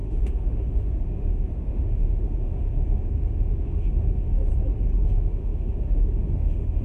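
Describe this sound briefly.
Passenger train running at speed, heard from inside the carriage: a steady low rumble of wheels on the track.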